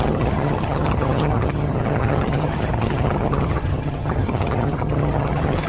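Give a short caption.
Wind buffeting the microphone as a Polygon Siskiu T8 mountain bike coasts down a rocky dirt singletrack. The tyres crunch over the trail and the bike rattles with many small knocks over the rocks.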